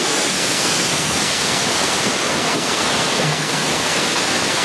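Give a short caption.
Loud, steady rush of churning, surging water as a cargo ship is side-launched sideways into a canal and its launch wave breaks over the bank.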